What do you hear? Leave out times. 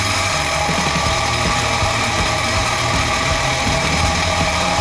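A few metallic clanks and knocks.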